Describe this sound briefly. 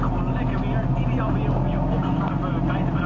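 Self-propelled forage harvester chopping maize and blowing the chopped crop into a trailer, together with tractor engines, as one steady heavy machine drone.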